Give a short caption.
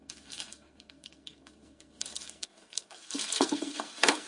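Kitchen handling clatter and rustling as a mold of flour on parchment paper is set into an air fryer.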